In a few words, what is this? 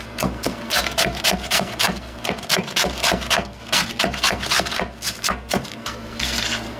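knife chopping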